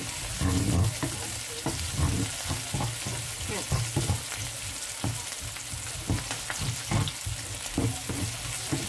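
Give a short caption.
Chopped onion and minced garlic sautéing in a nonstick frying pan: a steady sizzle, with frequent small clicks and scrapes as a wooden spatula stirs them around the pan.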